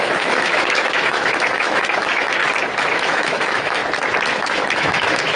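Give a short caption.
Audience applauding, many hands clapping, with one person's claps standing out close by.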